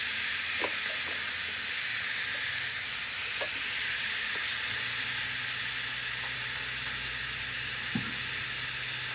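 Raw chicken pieces sizzling as they sear in a pot, a steady frying hiss. A wooden spatula stirs and scrapes the pot a few times in the first half, and a low steady hum joins about halfway.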